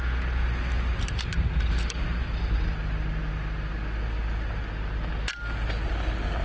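FX Maverick PCP air rifle firing twice, about five and a half seconds apart, each sharp shot followed by a brief ring. A few light clicks come a second or two after the first shot, over a steady low rumble.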